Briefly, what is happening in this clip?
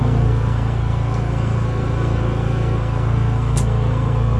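Steady low mechanical hum that does not change, with a few faint clicks.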